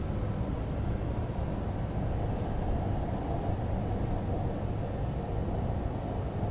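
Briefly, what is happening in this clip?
Interior running noise of a CRRC-built Hanoi Metro train car under way: a steady low rumble of the wheels on the track, with a faint steady tone above it.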